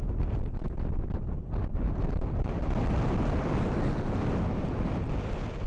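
Strong wind buffeting the microphone: a loud, rumbling rush of noise that grows heavier about two and a half seconds in.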